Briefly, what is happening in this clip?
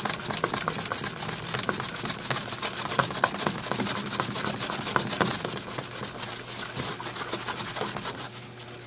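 Paper towel wet with cleaner scrubbed back and forth over the wooden playfield of a 1971 Bally Four Million B.C. pinball machine.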